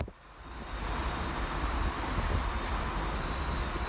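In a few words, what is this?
van horn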